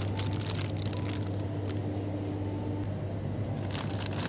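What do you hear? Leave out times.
Plastic frozen-food packets crinkling as they are handled, in short irregular crackles, over a steady low hum.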